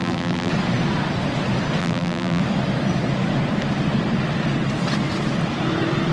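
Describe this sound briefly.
Steady background hum.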